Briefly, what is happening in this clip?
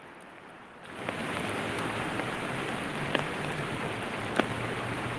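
Steady rain falling on the ground around the microphone, with single heavy drops hitting close by now and then.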